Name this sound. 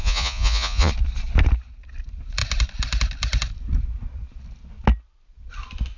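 airsoft gun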